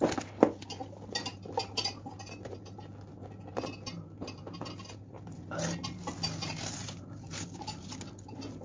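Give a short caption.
Irregular light clicks, taps and clinks of small hard objects being handled on a work surface, sometimes in quick runs, over a steady low hum.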